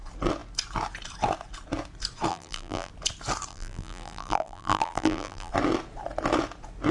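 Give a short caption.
Close-miked eating: repeated bites into, and chewing of, green powder-coated cubes, with many sharp crunches in an irregular run.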